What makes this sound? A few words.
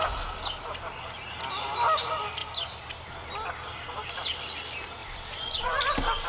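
goose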